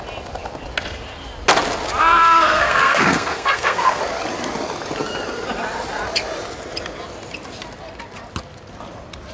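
A skateboard landing a drop with one sharp smack about one and a half seconds in, followed at once by friends shouting and cheering; the wheels then roll on smooth paving, with a few light clicks later on.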